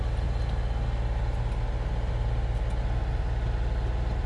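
Sailboat's inboard diesel engine running steadily under way, a low, evenly pulsing hum heard from inside the cabin.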